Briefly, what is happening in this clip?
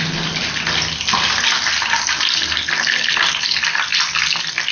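Batter-coated chicken lollipops deep-frying in hot oil in a kadai.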